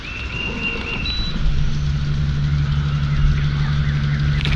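Bow-mounted electric trolling motor humming steadily, starting about a second in. Short high chirps sound near the start, and a sharp click comes near the end.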